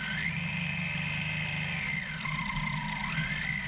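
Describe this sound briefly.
Motorcycle engine running while riding a rough gravel track, the revs rising and falling from time to time.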